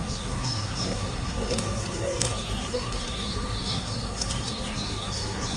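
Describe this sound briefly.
Doves cooing, a low arched coo repeated again and again, while small birds chirp in quick runs of high notes. A steady low rumble runs underneath.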